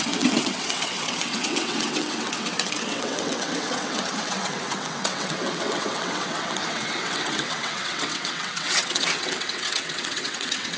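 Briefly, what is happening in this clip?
HO-scale model locomotive running along the track: the steady whir of its small electric motor and gears, with irregular light clicks of the wheels over rail joints.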